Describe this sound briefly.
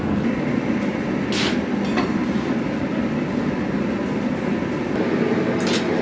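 Hand hammer striking a red-hot steel blade blank on an anvil.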